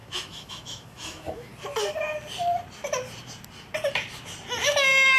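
Toddler making short fussy vocal sounds, then about four and a half seconds in breaking into a long, loud wail: crying because he is stuck inside an overturned chair frame.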